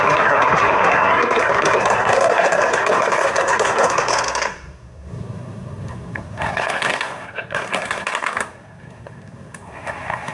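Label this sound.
marble run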